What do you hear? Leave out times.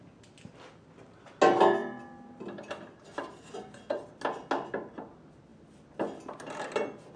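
Hand wrench working the impeller shear bolt and nut loose on a Honda HSS1332 snowblower: irregular bursts of metal clicking and clinking, with pauses between them.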